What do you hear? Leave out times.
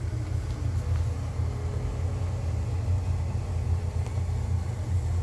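A steady low rumble, with a faint hum above it.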